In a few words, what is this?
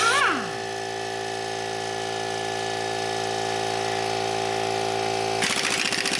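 impact wrench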